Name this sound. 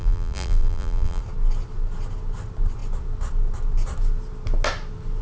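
paper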